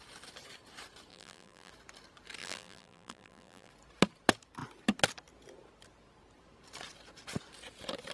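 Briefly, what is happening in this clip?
Dry grass rustling and crackling as a small PVC-pipe trap is handled.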